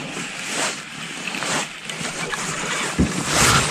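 A bass being fought and reeled in on a rod and reel: faint reel and water noise, with a louder swirl about three and a half seconds in as the fish nears the surface.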